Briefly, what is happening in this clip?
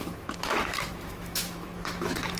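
Foil seal on a plastic wipes tub being torn and peeled off by hand, crinkling and crackling on and off in irregular sharp crackles.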